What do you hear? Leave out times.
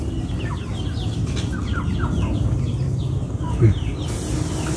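Pesticide spray wand hissing as it mists the plants.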